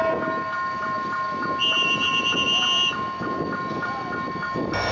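Diesel passenger locomotive approaching with its train, its engine and running gear rumbling under a level-crossing warning signal that rings in a steady pattern of about three beats a second. The locomotive's horn sounds once for just over a second, about two seconds in. Near the end the sound changes abruptly to a steadier noise.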